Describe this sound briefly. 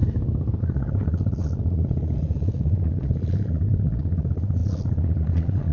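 An engine running steadily, a low rumble with a fast, even pulsing.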